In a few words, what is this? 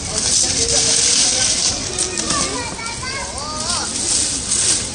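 campfire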